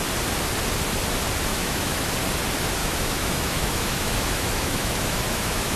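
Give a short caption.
Pink noise test signal: a steady, even hiss spread across the whole audible range, unchanging throughout. It is the kind of signal used for burning in or warming up loudspeakers.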